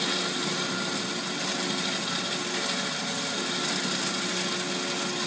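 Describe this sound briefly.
Amada HA-250W automatic horizontal band saw cutting through metal bar stock dry, without coolant, under hydraulic feed: a continuous whine over a hiss, growing slightly louder through the cut.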